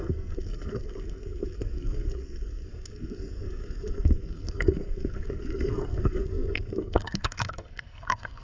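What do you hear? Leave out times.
Water rushing and splashing along the hull of a tour boat under way, over the steady hum of its engine.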